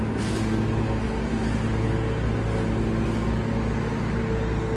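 Lawn mower engine running steadily outside, a constant droning hum.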